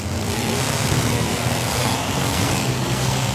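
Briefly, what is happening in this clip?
Several demolition-derby minivan engines running and revving at once, loud and continuous, their pitch rising and falling as the drivers push and ram.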